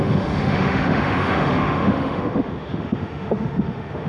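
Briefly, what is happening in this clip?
Car driving on the road.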